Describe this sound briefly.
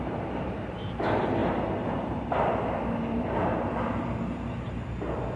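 Boat engines running with a steady low rumble and water noise.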